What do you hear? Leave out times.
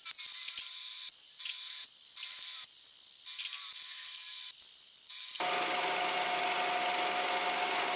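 MIG welder arc on steel, hissing and crackling in a string of short runs broken by brief pauses.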